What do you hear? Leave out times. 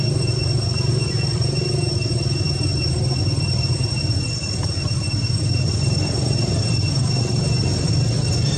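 A steady low rumble of outdoor background noise.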